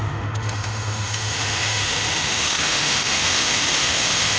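Ryobi cordless drill running, its bit boring out a hole in a metal awning pole to enlarge it: a steady high whine with cutting noise that starts about a second in. A steady low hum runs underneath.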